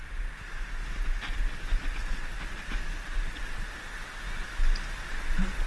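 Wind buffeting a head-mounted action camera's microphone as the wearer moves across a rooftop, a rough fluctuating rumble. A few heavier thumps near the end are footfalls on the roof.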